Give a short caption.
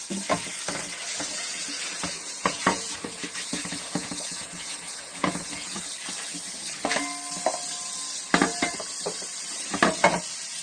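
Tap water running steadily into a sink while a stainless steel frying pan is scrubbed with a dish brush, with sharp clanks and knocks now and then as the pan and brush hit the sink, one clank ringing briefly.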